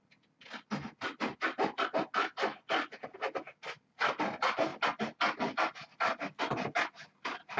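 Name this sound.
scratching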